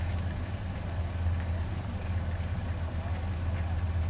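Minivan engine idling with a steady low hum.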